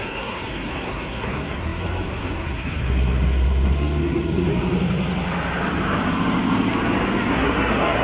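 Jet engines of aerobatic display aircraft flying over: a low rumble that grows louder about three seconds in and stays loud, spreading into a broad rushing noise.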